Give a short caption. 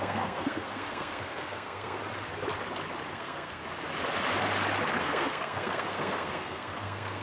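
Small waves breaking and washing up a pebble beach among rocks.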